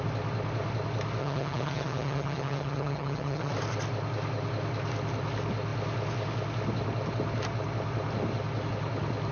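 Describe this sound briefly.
Fishing boat's engine running steadily while underway, a constant low drone, with water and wind noise and a few light ticks.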